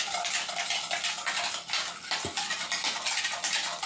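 A metal spoon clinking and scraping against a glass, stirring a fizzing mixture of lemon juice, baking soda and water, with sharp ticks several times a second.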